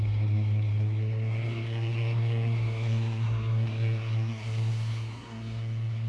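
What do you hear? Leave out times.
Tank engine and tracks running past.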